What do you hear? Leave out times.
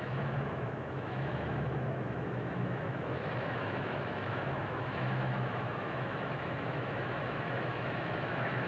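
Engine of a small modified pulling tractor running steadily.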